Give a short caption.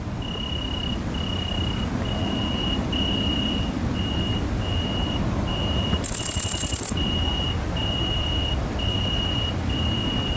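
Great green bush-crickets singing: a steady, very high-pitched buzz.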